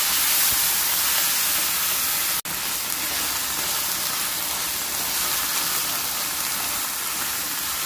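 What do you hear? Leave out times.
Diced onion, pepper and tomato paste sizzling as they fry in oil in a frying pan, stirred with a wooden spatula.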